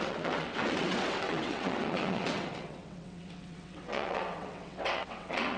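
A noisy crash with clattering debris for about three seconds, then three separate sharp knocks or thuds near the end, over a faint steady low hum.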